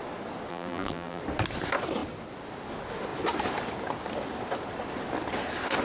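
Worn canvas drawstring bag handled and opened by hand: a few sharp clicks and knocks, then rustling and scraping of stiff canvas and rope.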